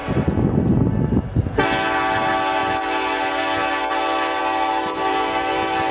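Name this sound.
train horn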